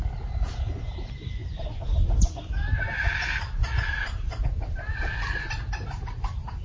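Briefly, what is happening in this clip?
Domestic chickens clucking.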